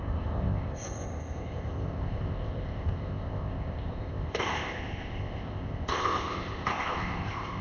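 Badminton rackets striking a shuttlecock, about five sharp hits spread over the second half, over a steady low hum of the hall. A brief high squeak about half a second in.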